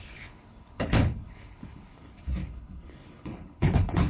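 Travel trailer cabinet and interior doors being handled. A sharp knock comes about a second in, a dull thud midway, and a quick run of knocks near the end.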